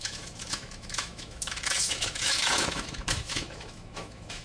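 Foil wrapper of a Pokémon card booster pack crinkling and tearing as it is opened. The loudest rip comes about two to three seconds in.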